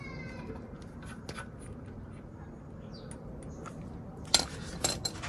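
A 12mm socket undoing the rear brake caliper bolt on a motorcycle. There is a brief squeaky whine at the start and scattered light clicks, then a few sharp metallic clacks near the end.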